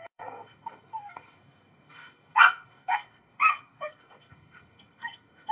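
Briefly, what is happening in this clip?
Dog yipping.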